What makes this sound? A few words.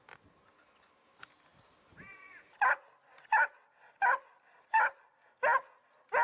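animal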